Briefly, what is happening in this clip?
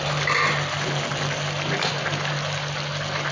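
Jackfruit and shrimp frying gently in spice paste in a pan, a faint sizzle under scattered scrapes and taps of a spatula stirring against the pan.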